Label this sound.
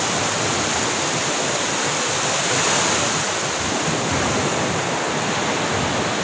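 waves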